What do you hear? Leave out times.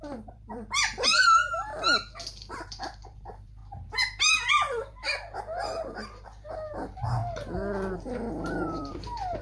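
A litter of three-week-old German Shepherd–Labrador mix puppies calling over one another: high-pitched squeals and whines that slide up and down in pitch, in short overlapping bursts, with a few low grumbles.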